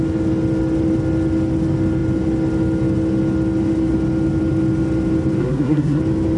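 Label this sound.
aircraft engine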